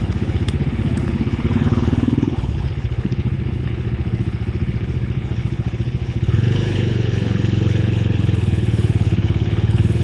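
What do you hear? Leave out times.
Small vehicle engine running steadily while travelling along a road, with road and wind noise.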